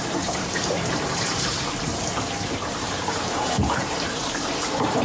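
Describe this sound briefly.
Tap water from a hose pipe pouring into a 230-litre blue plastic barrel, a steady rushing hiss.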